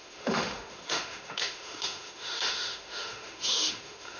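Footsteps on a hard tiled floor, five sharp steps about two a second, then a short rustle a little under three and a half seconds in.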